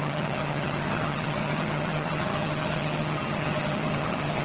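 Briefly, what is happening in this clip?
Steady, unchanging roar of airport noise with a constant droning hum, heard from behind the terminal glass.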